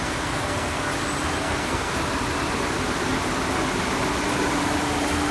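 Former JNR diesel railcars, KiHa 28 2346 among them, running as they pull out along the platform: a steady diesel drone over a low rumble.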